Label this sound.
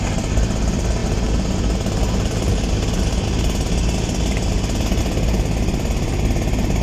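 ambient noise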